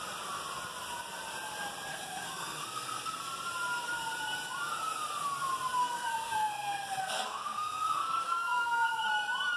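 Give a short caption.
Fire truck sirens wailing, two of them rising and falling in pitch out of step with each other, growing louder as they approach.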